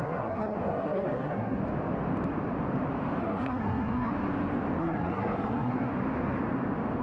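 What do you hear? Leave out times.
Steady street traffic noise from passing cars.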